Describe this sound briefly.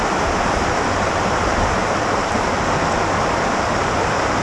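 Shallow water of the Patuxent River running over and around rocks, a steady rushing hiss.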